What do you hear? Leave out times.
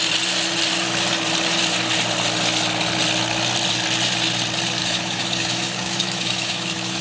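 1952 Case VAC tractor's four-cylinder engine running at a steady speed under load, pulling a spring-tooth digger through loose dirt.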